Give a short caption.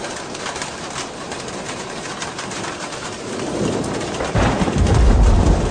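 Steady rain falling on a roof.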